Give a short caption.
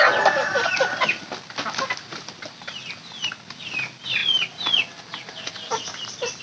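Free-range village chickens clucking, with scattered short high peeps.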